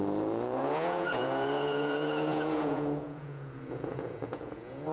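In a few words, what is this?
car engine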